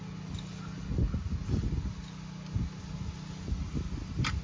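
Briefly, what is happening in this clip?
Wind buffeting the microphone in irregular low rumbling gusts over a steady low hum.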